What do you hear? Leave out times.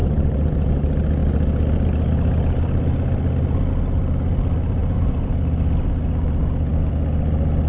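Motorcycle engine running steadily as the bike is ridden, heard from on the bike.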